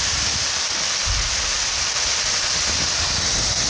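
Two smashed beef burger patties sizzling steadily on the hot steel top of a 28-inch Blackstone Pro Series griddle, already crusted on the underside.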